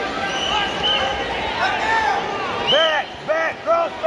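Coaches and spectators shouting across a large gymnasium during a wrestling bout, with a run of three or four short, sharp shouts from about three seconds in.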